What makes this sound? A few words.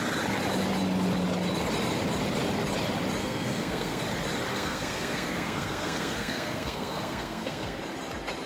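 train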